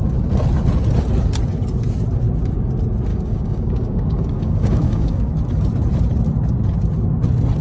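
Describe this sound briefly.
A car driving on the road: steady low engine and road rumble, with a few short, sharper noises across it.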